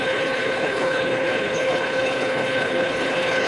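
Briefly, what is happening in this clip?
A steady machine hum with two steady whining tones over a constant noise.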